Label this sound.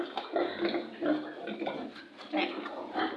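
pig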